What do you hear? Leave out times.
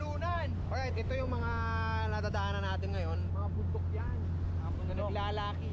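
Steady low drone of a boat's engine under way, with voices over it throughout.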